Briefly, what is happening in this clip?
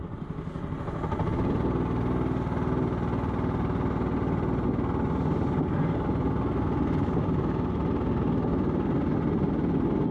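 Small petrol engine of a motorized railcart running under way, its pitch rising and falling as the throttle opens and eases off.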